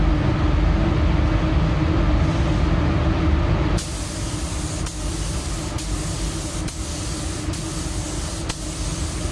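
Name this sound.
spray gun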